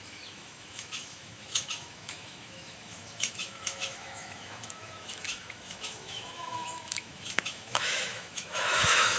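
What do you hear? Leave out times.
Pruning scissors snipping the small shoots of a seribu bintang (Serissa) bonsai: short, sharp clicks at irregular intervals.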